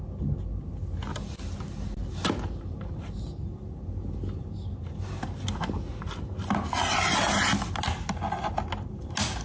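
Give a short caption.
Paper being handled and cut on a paper trimmer: sheets rustling and sliding, with scattered sharp clicks and taps from the trimmer.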